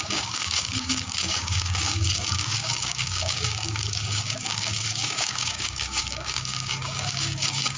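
Plastic bag of salt crinkling in the hand while salt grains pour out of it and patter into a glass jar of chopped shallots and chillies.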